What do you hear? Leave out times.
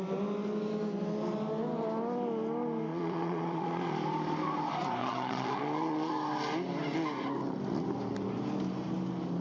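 Several folkrace cars' engines racing at high revs at once, their pitches rising and falling as the drivers shift and lift through the corners.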